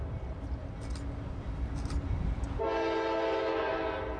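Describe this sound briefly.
A diesel freight locomotive's air horn sounds a string of long blasts, each a chord of several notes.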